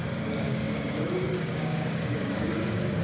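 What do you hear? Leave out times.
Large-scale radio-controlled King Tiger (Tiger II) model tank running and driving, a steady low engine rumble.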